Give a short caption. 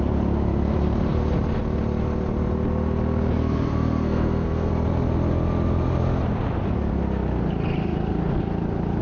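Racing kart's engine heard from onboard, running hard under load, its revs climbing slowly along the straights and dropping back for the corners, over steady wind and road noise.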